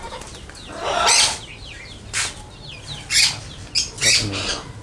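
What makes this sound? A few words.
parrot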